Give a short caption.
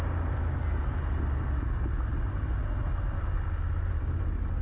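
BMW GS adventure motorcycles riding.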